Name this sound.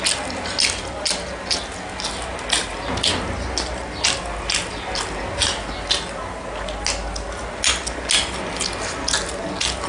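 chewing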